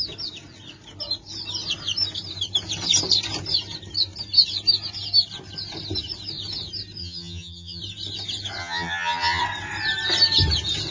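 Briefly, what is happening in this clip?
A brood of young chicks peeping nonstop, many high, rapid cheeps overlapping.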